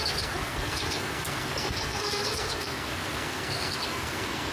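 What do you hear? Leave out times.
Steady rain falling, an even hiss.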